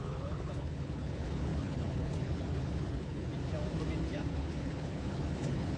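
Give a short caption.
Steady drone of engine and road noise inside a moving truck's cab, heaviest in the low end.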